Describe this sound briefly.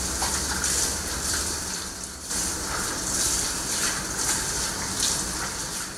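Kitchen tap running as a body scrub is rinsed off the arms under it, the water rushing and splashing over the skin.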